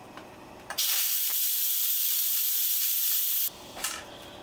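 Instant Pot's steam release valve venting in a quick release, letting out the pressure left after cooking: a loud hiss of steam that starts about a second in and cuts off suddenly under three seconds later.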